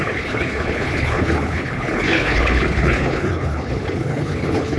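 Heavy vehicle engine running steadily, swelling louder for about a second partway through.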